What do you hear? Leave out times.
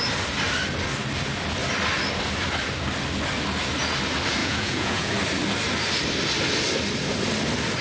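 Loaded coal hopper cars rolling past: a steady rumble of steel wheels on rail, with irregular clacks and several short, high-pitched wheel squeals.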